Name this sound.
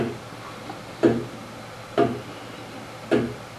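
wooden clock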